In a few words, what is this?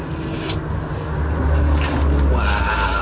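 food packaging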